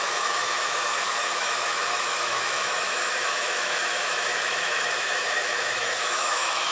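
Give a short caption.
A handheld hair dryer runs steadily, blowing fluid acrylic paint out across a canvas. Its rushing sound changes in tone several times.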